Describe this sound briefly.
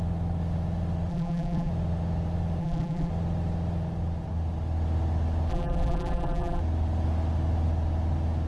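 Propeller airplane engine droning steadily in cruise flight, heard from inside the cabin.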